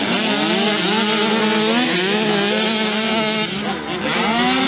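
Several 50–65 cc two-stroke mini motocross bikes racing at once, their high-pitched engines rising and falling in pitch as the riders rev and shift.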